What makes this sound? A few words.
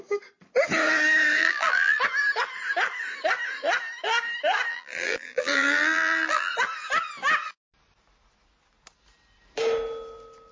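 laughter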